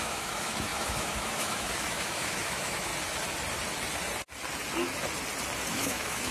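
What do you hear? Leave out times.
Steady hiss of rain falling.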